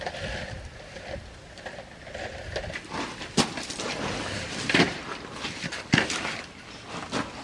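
Boots crunching on gravel and a length of black corrugated plastic drain pipe being carried and handled, with three sharp knocks and clicks in the middle as the pipe is brought to the catch basin.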